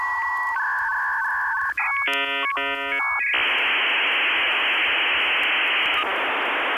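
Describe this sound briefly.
Dial-up modem handshake with the sound of a phone line: a high steady tone and other single tones.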